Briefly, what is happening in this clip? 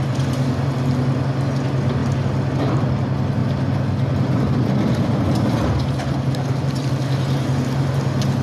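Diesel engine of a Caterpillar-based ultra-high-reach demolition excavator (DEM 50) running steadily while its jaw works the top of a concrete tower block.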